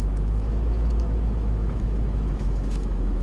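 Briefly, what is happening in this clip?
Low steady rumble of a car's engine and tyres heard from inside the cabin as the car drives along.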